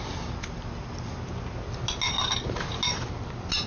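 Metal cutlery clinking against a plate as a butter knife and fork cut smoked chicken: quiet at first, then about four short ringing clinks starting about two seconds in.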